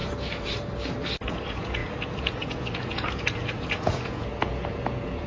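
A cat lapping water from a drinking glass: quick wet flicks of the tongue, about four or five a second, with a brief break about a second in. The lapping stops a little past halfway, and a few light clicks follow.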